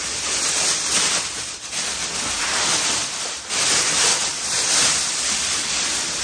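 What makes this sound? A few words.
plastic bag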